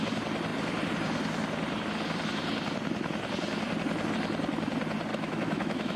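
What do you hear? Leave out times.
Bell 205A-1 (civilian UH-1H Huey) helicopter running on the ground with its single turbine engine and main and tail rotors turning: a loud, steady sound with a strong low hum.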